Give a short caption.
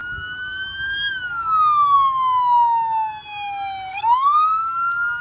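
Police car sirens on wail.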